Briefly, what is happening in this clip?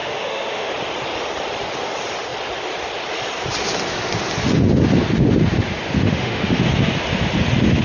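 Ocean surf breaking with a steady wash of noise.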